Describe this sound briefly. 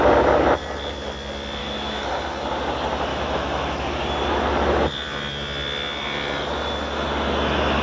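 Table saw with a two-blade adjustable dado head running and cutting box-joint slots in a board held on end against a pin jig.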